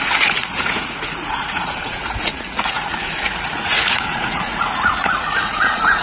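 A plastic toy train's wheels rolling and scraping along a concrete wall as it is pushed by hand, with a few faint ticks, over a steady high hiss. A little past halfway comes a quick series of about eight short high chirps.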